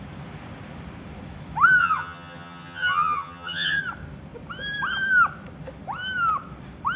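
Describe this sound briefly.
Young kittens mewing repeatedly.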